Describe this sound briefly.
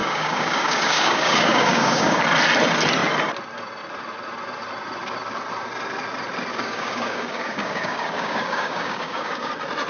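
Scale RC crawler's electric motor and geared drivetrain whining as it drives over a wet rocky trail, the pitch rising and falling with the throttle. The sound changes abruptly several times.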